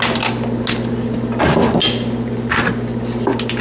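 Light clicks and clinks of small tools and parts being handled and set down on a stainless steel worktable, about eight scattered knocks, over a faint steady hum.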